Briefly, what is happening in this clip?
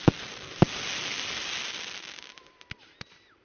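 Fireworks display: a rapid series of sharp bangs from aerial shells bursting, over a continuous hiss and crackle of glittering stars.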